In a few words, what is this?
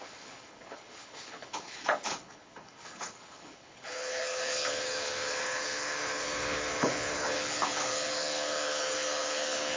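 hair clippers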